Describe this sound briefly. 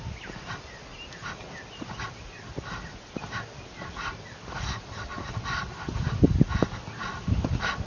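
A hiker breathing hard in repeated panting breaths while walking. Footsteps and small sharp clicks of gear on a dirt trail sound throughout, with occasional low thumps on the body-worn microphone.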